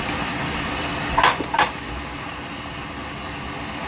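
Hands slapping and rubbing butter onto raw turkey skin: a short wet smack at the start and two louder ones close together about one and a half seconds in, over a steady low kitchen hum like a fan.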